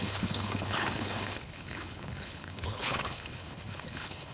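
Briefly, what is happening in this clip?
Saddle horses walking, hooves clopping.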